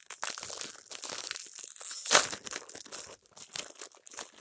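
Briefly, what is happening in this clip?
Clear plastic sandwich wrapper crinkling and tearing close to the microphone as a sealed peanut butter and jelly sandwich is opened.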